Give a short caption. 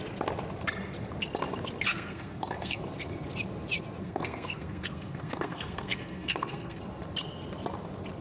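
A tennis rally on a hard court: a serve.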